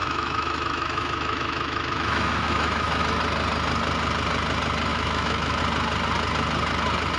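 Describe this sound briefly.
Steady sound of a tractor engine idling.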